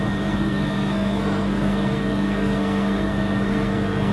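Steady hum of factory machinery: several held tones over an even low rumble.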